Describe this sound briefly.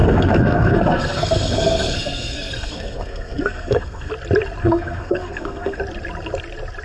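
Scuba diver breathing underwater through a regulator: a hiss on the inhales and a low rumble of exhaled bubbles.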